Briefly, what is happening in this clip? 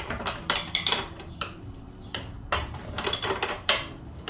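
Steel combination wrench clinking on a minibike's rear axle nut as the nut is worked loose: a run of light metallic clicks and knocks.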